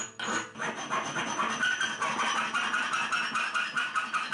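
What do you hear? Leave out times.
Power drill running steadily as a makeshift lathe while sandpaper is held against the small part spinning in its chuck.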